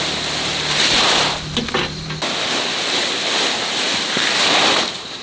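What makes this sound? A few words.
wind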